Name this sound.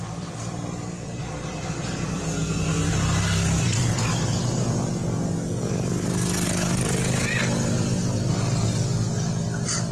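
engine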